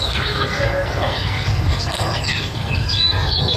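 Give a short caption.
Many short, high bird chirps and calls with wing flapping and fluttering.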